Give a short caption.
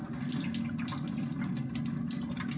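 Tap water running in a thin stream from a faucet onto a wet whetstone and splashing into a stainless steel sink, with scattered drips.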